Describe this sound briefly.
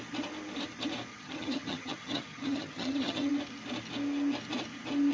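A homemade 3D printer's stepper motors buzzing and whining in short, shifting tones as the print head moves through its print, with a few brief louder notes, over a steady hiss.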